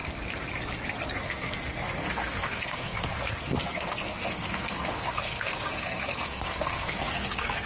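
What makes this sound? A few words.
water feature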